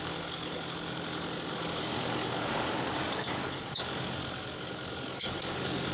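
Kubota loader tractor's diesel engine idling steadily and fairly quietly, with a few short sharp clicks over it about three to five seconds in.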